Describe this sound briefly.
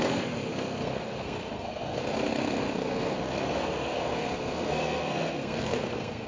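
Husaberg FE570 single-cylinder four-stroke dirt bike engine running under load as it is ridden, the throttle opening and closing so the revs rise and fall.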